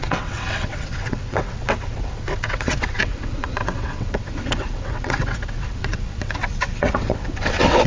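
Small handling sounds from a wooden block held pressed into a heat-softened plastic battery box lid: scattered faint clicks and creaks over a low steady hum. About seven and a half seconds in, a longer rustling stretch as the lid and hands move.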